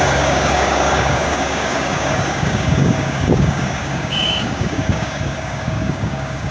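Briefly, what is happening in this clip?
A WAP-5 electric locomotive's horn sounds in one long steady blast.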